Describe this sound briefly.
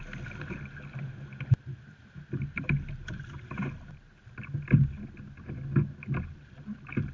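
Choppy water slapping and knocking against a plastic sit-on-top fishing kayak's hull, in irregular thumps over a steady rush of water and wind.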